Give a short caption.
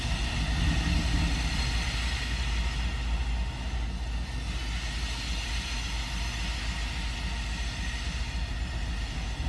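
CSX diesel freight locomotives moving slowly past.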